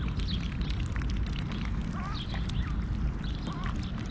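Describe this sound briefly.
Mallard ducks quacking and chattering, with many short clicks scattered through it, over a steady low rumble.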